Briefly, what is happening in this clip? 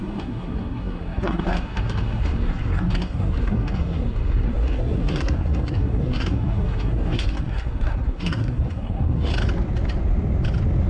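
Bicycle being ridden.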